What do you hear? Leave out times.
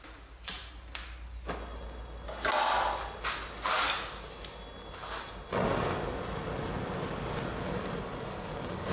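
A few knocks and clatters of metal and tools being handled.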